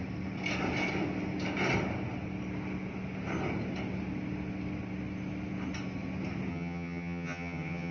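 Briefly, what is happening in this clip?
Steady drone of the OOCL Australia container ship's engines and machinery as it passes close by: a low hum with a couple of constant tones.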